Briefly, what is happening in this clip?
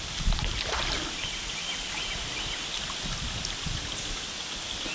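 Hooked smallmouth bass splashing at the surface beside a kayak as it is played in, with water lapping against the hull.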